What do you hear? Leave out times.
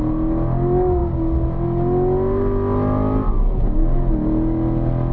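2015 Corvette C7's V8 engine pulling hard in third gear at high revs, heard from inside the car on a fast track lap. Its note rises under acceleration and drops back as the throttle comes off for corners, several times over.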